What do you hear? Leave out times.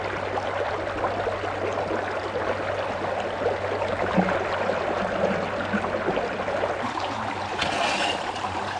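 Creek water running steadily through an aluminium gold-prospecting sluice box in a shallow stream.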